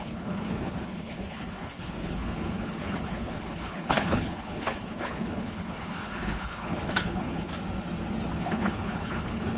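JCB 3DX backhoe loader's diesel engine running steadily as the backhoe arm digs soil. A few sharp knocks from the bucket and arm come on top of it, the loudest about four seconds in.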